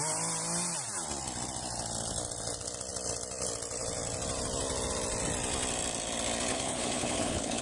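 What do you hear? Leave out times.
McCulloch CS 350 two-stroke chainsaw cutting through a log under load, its engine pitch wavering as it bogs and picks up again.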